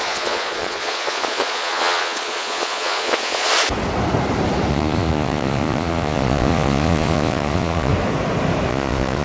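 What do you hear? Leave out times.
Sea surf washing over a rocky, boulder-strewn shore, with wind on the microphone.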